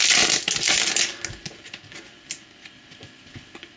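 Foil trading-card pack wrapper crinkling as it is pulled open. The sound is loudest in the first second and a half, then fades to a few faint ticks.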